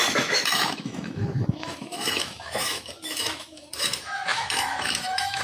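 Metal garden trowel and shovel scraping and striking stony soil: irregular gritty scrapes and clinks. A faint wavering tone sounds in the background for about two seconds in the second half.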